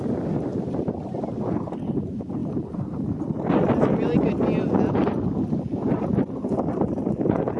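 Wind buffeting the microphone as a steady low rumble, with faint voices in the background.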